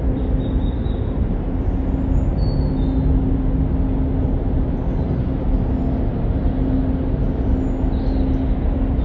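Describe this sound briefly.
Small birds chirping now and then over a low mechanical drone and a steady background rumble.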